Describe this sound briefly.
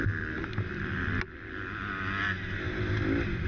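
Motocross dirt bike engine revving up and down again and again as the bike accelerates and shifts around a dirt track, heard from an onboard camera.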